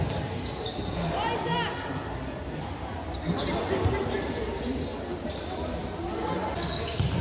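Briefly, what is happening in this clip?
Futsal ball being kicked and bouncing on a hard indoor court amid players' shouts and spectators' chatter, all echoing in a large sports hall.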